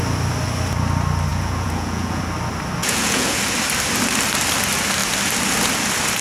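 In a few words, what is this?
ambience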